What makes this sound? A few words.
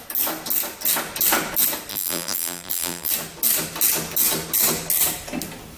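ratchet wrench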